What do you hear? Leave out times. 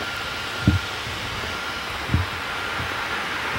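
Cars passing on a wet, slushy street.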